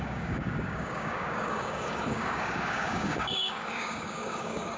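Motorcycle engine running close by as the bike passes, a steady low rumble that drops away suddenly about three and a half seconds in.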